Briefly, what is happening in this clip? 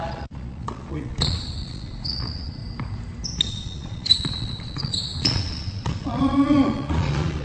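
A basketball bouncing on a hardwood gym floor, with irregular sharp bounces that ring in a large indoor hall.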